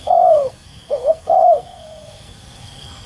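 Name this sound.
dove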